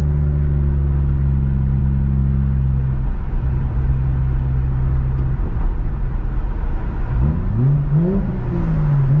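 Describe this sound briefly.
Turbocharged 1JZ-GTE VVT-i straight-six of a Toyota JZX100, heard from inside the car.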